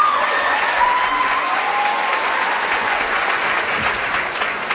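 Large audience applauding and cheering steadily, with a few shouts rising out of the noise early on.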